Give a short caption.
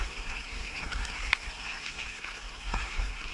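Mountain bike rolling over a rough dirt and gravel track: tyre noise on loose stones, frame and parts rattling, with frequent small knocks and jolts and wind rumble on the camera microphone.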